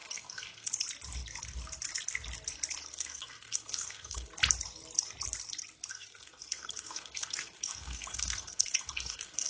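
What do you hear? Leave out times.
Water trickling and splashing steadily from bamboo spouts into a pebble-filled bamboo basin of a small tabletop fountain.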